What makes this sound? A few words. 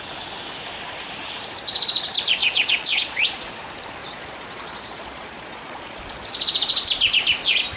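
bird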